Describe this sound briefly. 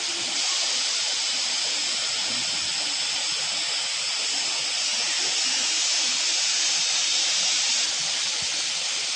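Steady high-pitched hiss of outdoor background noise, even throughout with no distinct events.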